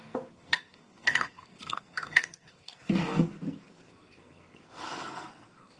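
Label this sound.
glass bottle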